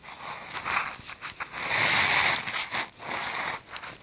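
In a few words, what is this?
bird bathing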